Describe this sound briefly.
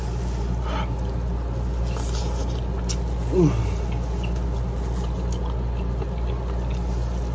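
Eating sounds from chicken wing adobo eaten by hand: a few short wet smacks and chewing noises over a steady low hum.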